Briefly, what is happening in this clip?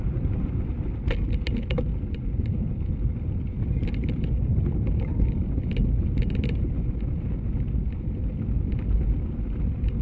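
A mountain bike rolling over a frozen, snow-dusted dirt track: a steady low rumble of tyres and wind on the microphone, with sharp clicks and knocks now and then as it rides over bumps.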